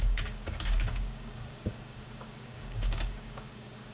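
Computer keyboard being typed on in short bursts: a quick run of keystrokes at the start, another about a second in, a single key press near two seconds, and a last burst about three seconds in.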